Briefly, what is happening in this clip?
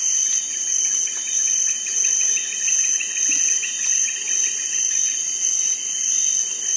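Steady chorus of night insects trilling in several high-pitched layers, one of them pulsing fast, with a few faint clicks.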